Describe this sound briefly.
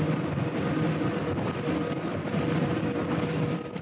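Twin 300 hp Mercury outboards on a Contender 30ST accelerating at full throttle from slow speed to about 50 knots, the engine note climbing steadily in pitch.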